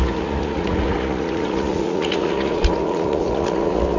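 Steady hum of a distant motor, holding one pitch throughout, with wind rumbling on the microphone and a single sharp thump just before three seconds in.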